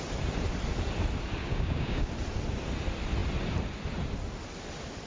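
Wind buffeting the microphone over the rush of the sea. It starts suddenly and dies down near the end.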